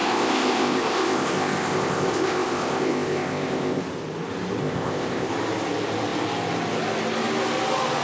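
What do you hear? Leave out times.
Several IMCA Sportmod dirt-track race cars' V8 engines running around the oval.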